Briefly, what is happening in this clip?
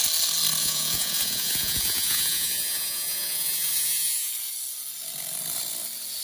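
Handheld angle grinder dry-cutting a concrete paver, a loud, steady, hissing grind.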